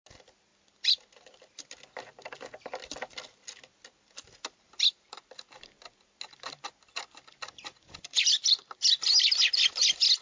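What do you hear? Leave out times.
Eurasian tree sparrows chirping and squabbling at close range, with many small taps of their feet and beaks on the wooden feeder.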